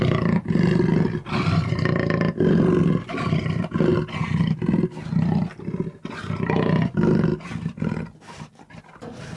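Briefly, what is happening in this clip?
Zebu cattle mooing.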